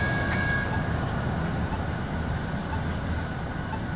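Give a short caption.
TriMet MAX light-rail train set, a rescue train towing a disabled Type 5 train, rolling away along the track: wheel rumble with a steady high whine, fading as it recedes.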